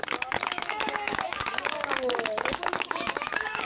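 A small group clapping, quick irregular claps throughout, with voices calling out over the clapping.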